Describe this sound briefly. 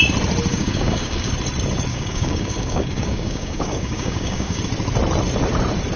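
Motorcycle engines running steadily at low road speed, with motorcycles riding together through street traffic.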